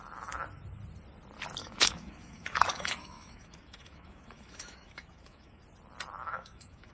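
Frogs croaking now and then in short bursts. Between about one and a half and three seconds in, a few sharp clicks and crunches, the loudest sounds.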